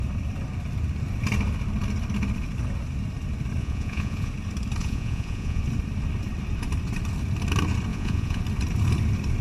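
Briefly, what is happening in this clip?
Harley-Davidson V-twin motorcycle engines idling, a steady, muffled low rumble, with a few faint knocks scattered through it.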